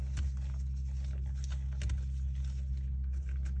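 A few faint light metallic ticks and clicks as a small hex key turns a socket head cap screw into a pistol's rear sight, over a steady low hum.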